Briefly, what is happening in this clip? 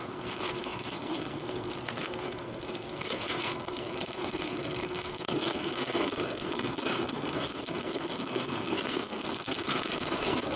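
Dry bark and kindling being torn, crumpled and snapped by hand while a fire is laid in a small clay fireplace.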